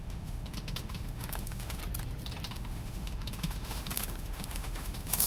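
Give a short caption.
Hands unpacking and opening a CD in a plastic jewel case: crinkling and tearing of the wrapping, with scattered clicks and taps from the plastic case.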